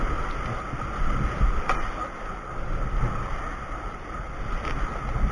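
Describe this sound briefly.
Whitewater rapids rushing around a raft, with wind buffeting the microphone as a heavy low rumble.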